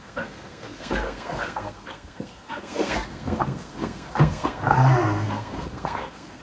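A dog's sounds close by, with a short low vocal sound about four and a half seconds in, amid scattered light knocks and clicks.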